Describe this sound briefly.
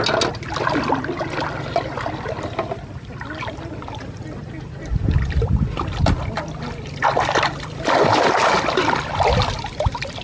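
Pond water splashing and trickling as a person wades waist-deep and works in it.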